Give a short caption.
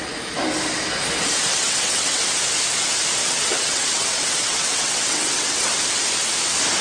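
Loud, steady factory-floor noise from an automated CRT TV assembly line: a dense hiss of machinery and air with no clear rhythm.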